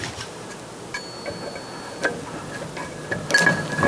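Light metallic clicks and ticks as the aluminium cylinder head, loaded with valve springs, is handled and set into a valve spring compressor, with a quick cluster of sharper clicks about three and a half seconds in.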